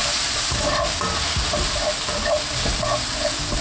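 Ground beef and onions sizzling in a non-stick frying pan with a steady frying hiss, while a slotted spatula chops and scrapes through the meat, making irregular taps and scrapes against the pan.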